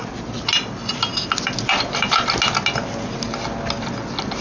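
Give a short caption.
Irregular metallic clicks and clinks of steel shift forks and small parts being handled and fitted into a Borg Warner T5 transmission's shift cover, coming in short clusters.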